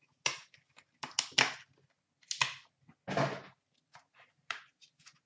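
Hands handling and opening a thick cardboard trading-card pack box and sliding the cards out. It makes a string of short scrapes, taps and clicks, the longest a scrape with a dull thump about three seconds in.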